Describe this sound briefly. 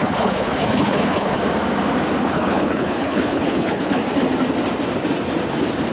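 A train running past on the line: continuous wheel-on-rail rumble with some clickety-clack.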